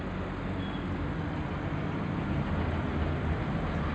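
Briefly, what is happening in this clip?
Steady road traffic noise, with a motor vehicle's engine running close by.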